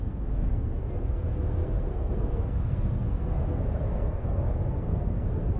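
Rushing wind buffeting the action camera's microphone on a paraglider in flight: a steady low rumble of airflow.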